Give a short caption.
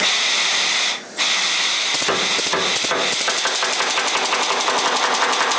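1880 Allen portable pneumatic riveter heading a red-hot 3/4-inch rivet. The hiss of compressed air comes first.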